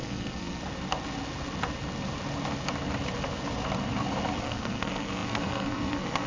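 HO scale model train rolling slowly past: a steady hum from the Southern SW9 locomotive and the cars' wheels on the track, with a sharp click now and then as wheels cross rail joints.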